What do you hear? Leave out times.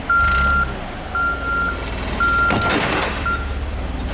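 Daewoo GC25S forklift reversing.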